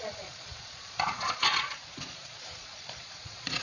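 Methi pakodas deep-frying in oil in a kadai, a steady sizzle, with a metal wire skimmer stirring and scraping them in the pan for a moment about a second in and again briefly near the end.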